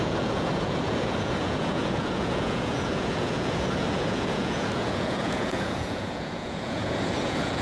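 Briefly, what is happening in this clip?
Sea surf washing and breaking over a rocky shore in a steady, continuous rush, mixed with wind.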